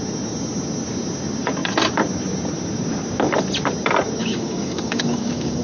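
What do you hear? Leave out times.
Small wooden stand being knocked into place against the wooden frame of the prop: two short bunches of sharp wooden knocks and clatters.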